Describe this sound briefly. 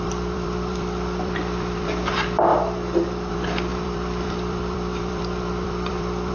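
A steady low electrical hum.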